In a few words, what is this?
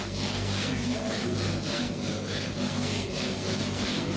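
whiteboard eraser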